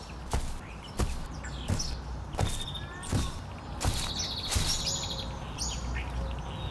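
Seven sharp, evenly spaced thuds about two-thirds of a second apart, the loudest about three seconds in, with birds chirping in the background.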